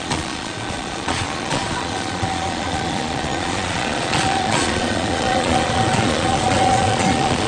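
JR Freight EF210 electric locomotive hauling container wagons slowly through a freight yard during shunting. Its wheels clack over the rail joints, with a steady high whine that starts about one and a half seconds in. It grows louder as the locomotive draws near, and the clacks come more often in the second half.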